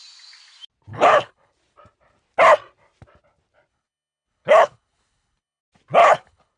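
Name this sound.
animals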